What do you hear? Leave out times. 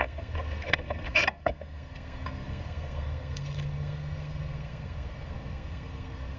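A camera being handled and set in place.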